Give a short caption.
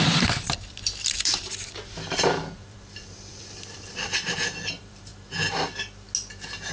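A metal knife and fork cutting cooked chicken on a plate.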